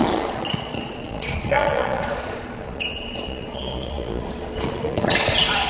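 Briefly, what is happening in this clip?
Floorball play in a gym: sharp clacks of plastic sticks and the hollow ball against the floor and goal, with players calling out, echoing in the hall.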